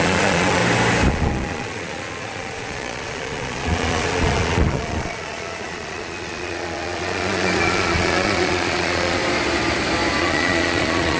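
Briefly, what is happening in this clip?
Remapped Ford Ranger turbodiesel engine run hard on a chassis dynamometer, its pitch climbing as it pulls up through the revs.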